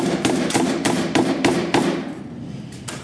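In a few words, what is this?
hammer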